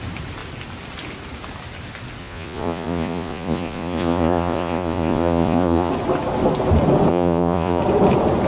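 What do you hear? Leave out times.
Steady rain with fine drop ticks, under rolling thunder.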